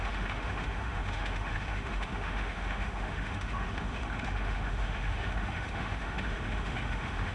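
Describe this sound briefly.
Steady rushing, water-like noise at an even level, with a few faint clicks as crab shell is handled.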